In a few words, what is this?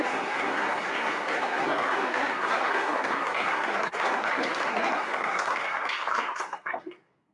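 applause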